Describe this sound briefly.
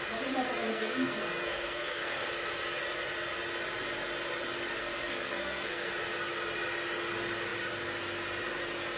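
Handheld hair dryer running steadily while blow-drying hair: a constant rush of air with a steady motor hum.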